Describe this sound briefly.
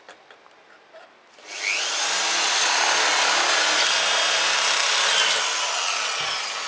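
Hand-held electric power tool working an aluminium window profile.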